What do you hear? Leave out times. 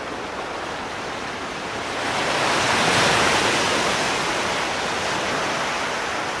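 Ocean waves.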